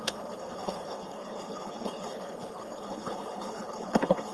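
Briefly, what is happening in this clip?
Smith's bush squirrel cracking and chewing seeds.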